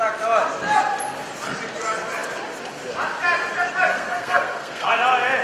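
Voices shouting in short, repeated calls, the pitch rising and falling, several loud calls close together near the end.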